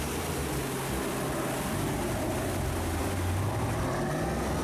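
Off-road Jeep's engine running hard as the vehicle churns through deep mud, under a steady rushing noise. The low engine note grows a little stronger in the second half.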